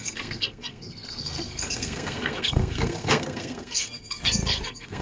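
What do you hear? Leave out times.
Zebra finches calling: many short, repeated, pitched nasal calls overlapping.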